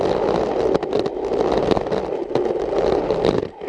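Skateboard wheels rolling on concrete in a skate bowl: a steady, loud rumble with scattered clicks and knocks from the board. Near the end the rumble cuts out for an instant and returns with a knock.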